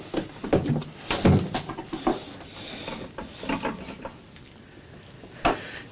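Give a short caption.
Scattered knocks, clicks and rustles as a man moves about and steps onto a mechanical dial bathroom scale.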